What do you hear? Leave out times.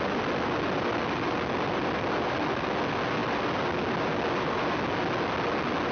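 Heavy ship's anchor chain running out at speed as the anchor is let go, the big steel links clattering over the deck and down the chain pipe in one loud, continuous rattle.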